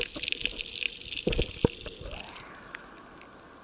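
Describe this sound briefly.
Water sloshing and gurgling against an action camera held at the sea surface.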